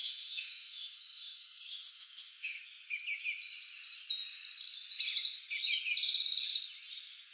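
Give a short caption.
Dense chorus of high chirping animal calls, many in rapid pulsed runs, swelling and fading throughout.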